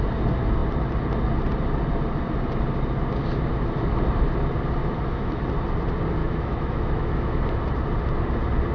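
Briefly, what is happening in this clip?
Steady low rumble of a car's engine and tyres on the road, heard from inside the moving car's cabin, with a few louder swells along the way.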